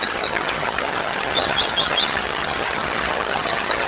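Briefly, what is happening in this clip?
Small birds calling over a steady outdoor hiss.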